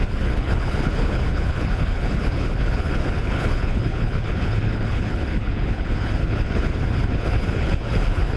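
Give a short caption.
A faired touring motorcycle ridden at a steady speed: a steady low engine note under a constant rush of wind over the microphone.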